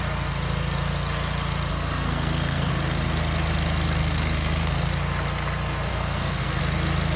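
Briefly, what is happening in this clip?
Vermeer stump grinder's engine running steadily under load as its cutter wheel grinds into a stump, the engine note shifting slightly now and then.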